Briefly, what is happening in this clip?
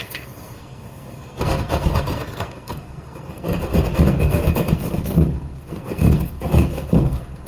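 Drywall jab saw rasping back and forth through sheetrock in a few short runs of strokes, trimming the outlet-box hole to size.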